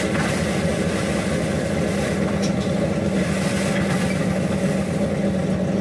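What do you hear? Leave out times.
Dump truck's engine running steadily at an even pitch while its raised tipper bed unloads sand.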